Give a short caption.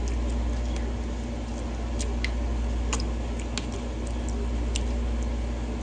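A hand massaging tenderized steak pieces in buttermilk, making wet squishing sounds with small scattered clicks. A steady low hum runs underneath.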